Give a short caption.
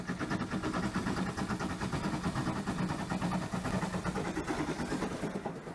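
An engine running steadily at an even pitch with a rapid pulsing beat.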